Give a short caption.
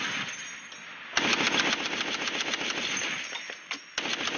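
M2 .50-calibre heavy machine gun firing in long bursts.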